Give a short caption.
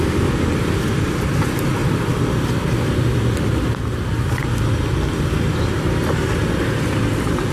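Steady low rumble of outdoor vehicle noise, with a few faint clicks and knocks.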